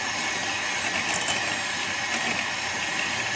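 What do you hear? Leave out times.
Electric hand mixer running steadily, its beaters whipping softened butter in a glass bowl.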